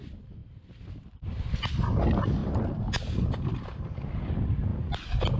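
Shotgun shots heard as four sharp cracks, two about a second apart and then two in quick succession, over a heavy rumble of wind on the microphone.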